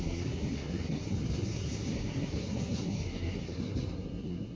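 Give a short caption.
Long freight train of open-top wagons rolling past close by: a steady, loud rumble and clatter of wheels on the rails.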